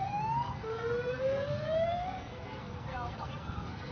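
A siren sounding two rising wails, the second starting about a second in, over the chatter of a street crowd.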